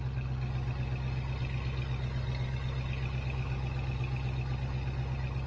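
1967 Chevrolet C10 pickup's engine idling steadily, heard at its new dual exhaust tailpipes: an even, low exhaust note.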